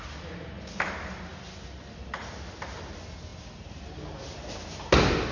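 Table tennis ball and bat clicks: one sharp tap about a second in, two lighter taps a little later, then a much louder sharp knock a little after five seconds that trails off in the hall's echo.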